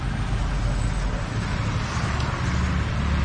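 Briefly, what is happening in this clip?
Road traffic: passing car engines and tyre noise.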